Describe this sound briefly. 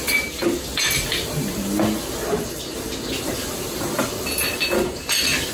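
Ice cubes set into a row of stemmed cocktail glasses with metal tongs from a metal ice bucket: irregular light clinks of ice on glass and metal, to chill the glasses.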